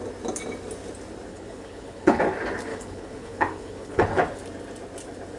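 Eggshell being picked off a soft-boiled egg by hand, with a handful of light knocks and clinks of shell and egg against a ceramic bowl, the loudest about two seconds in.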